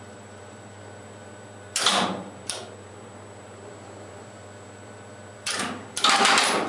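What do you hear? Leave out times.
Heavy contactors in an Express Lifts relay controller cabinet clacking as they pull in for a lift call.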